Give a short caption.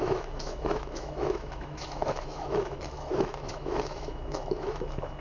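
Close-up eating.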